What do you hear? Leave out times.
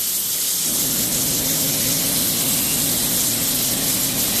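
Steady hiss of paint being sprayed onto a carved MDF panel.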